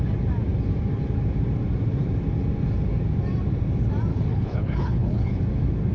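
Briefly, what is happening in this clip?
Steady cabin roar of an Embraer 195 climbing after take-off: its two GE CF34 turbofans and the airflow over the fuselage make a heavy, even rumble with a faint steady whine on top.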